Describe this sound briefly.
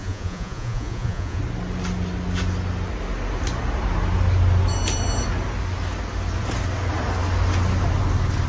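Casablanca California Zephyr ceiling fan running: a steady motor hum with the rush of air from the blades, and a few light ticks scattered through it.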